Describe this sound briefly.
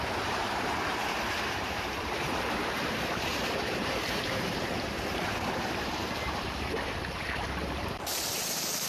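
Sea water lapping on a rocky shore: a steady wash of water noise.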